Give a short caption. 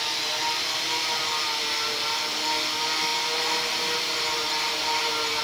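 Handheld electric polisher with a foam pad running steadily while buffing a stainless steel sheet: an even motor whine over a hiss.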